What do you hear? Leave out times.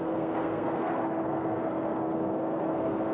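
Electric motor and propeller of a home-built RC airplane running at a steady throttle: a constant even hum over a rush of wind noise.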